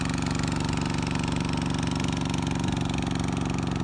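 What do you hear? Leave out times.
Kubota RT140 walking tractor's single-cylinder diesel engine running steadily while it pulls a loaded trailer through mud.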